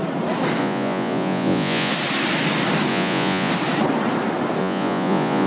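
Hot steel rolling mill stand working a red-hot slab: a loud, steady industrial noise, with a loud hiss of steam and water spray from about one and a half seconds in, lasting about two seconds and stopping sharply.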